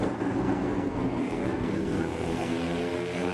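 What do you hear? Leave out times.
An engine running in a steady drone, its pitch holding nearly level.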